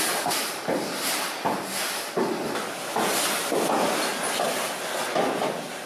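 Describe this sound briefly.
Water dripping from the wet rock of a copper mine chamber: a scattering of separate drips over a faint steady hum.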